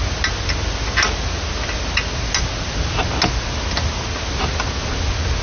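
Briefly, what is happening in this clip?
Irregular light clicks and taps from a tool working the clamp bolts of a chainsaw mill fitted to a chainsaw bar, over low steady background noise.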